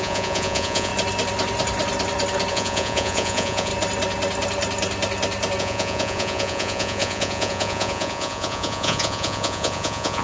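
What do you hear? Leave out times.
Metal-turning lathe running steadily, its motor and gearing giving a constant hum and whine as the chuck spins a plastic pipe.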